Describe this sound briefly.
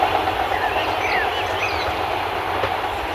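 Diesel multiple unit train running away along the track, its engine and wheel noise fading steadily.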